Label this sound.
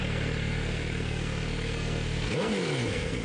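motorcycle exhaust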